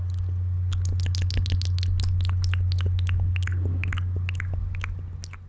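Wet mouth sounds close to the microphone: quick sucking clicks and smacks, many in a row, thinning out and fading away near the end.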